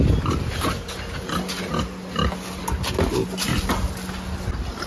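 Pigs grunting in short, scattered grunts, with one sharp knock about three seconds in.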